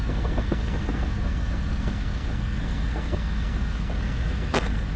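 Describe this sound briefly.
Rotax 912 flat-four aircraft engine of a Sling 2 light-sport plane running steadily at low power while taxiing, a deep continuous rumble, with a couple of sharp clicks.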